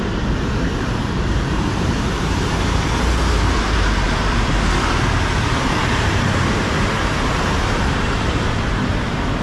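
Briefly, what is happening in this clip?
Steady city street traffic: cars and other vehicles running along a busy avenue.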